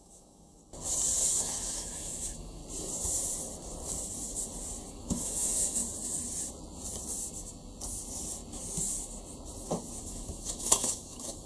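Hands rubbing and smoothing paper cut-outs flat against a sheet of paper: a rustling paper hiss in repeated strokes, starting about half a second in, with a few light taps near the end.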